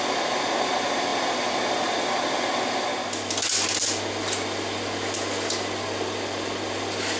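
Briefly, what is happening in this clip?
Steady hum of a stacked-tray food dehydrator used as a pollen dryer, its fan blowing continuously under the trays.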